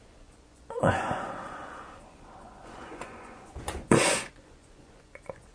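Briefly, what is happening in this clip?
Handling noise from a plastic action figure being turned in the hand.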